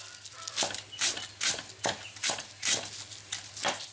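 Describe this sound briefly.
Cleaver slicing lemongrass stalks on a wooden cutting board.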